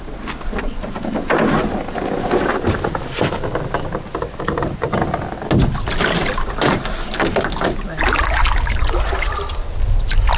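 Canoe hull knocking and scraping on shoreline rocks as it is set down and slid toward the water, with one sharp, loud knock about six seconds in. A low rumble comes in near the end.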